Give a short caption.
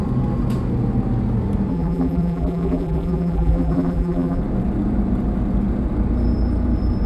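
Solaris Urbino 18 III articulated city bus's diesel engine idling steadily, with a few light clicks over the low rumble.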